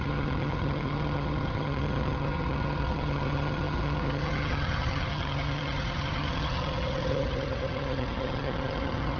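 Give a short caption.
Electric fuel transfer pump on a diesel slip tank running steadily, pumping dyed diesel through the hose and nozzle into a Kubota skid steer's fuel tank.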